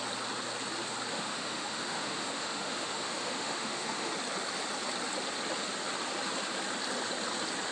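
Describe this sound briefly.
Rock waterfall pouring over a stone ledge into a swimming pool: a steady splashing of falling water.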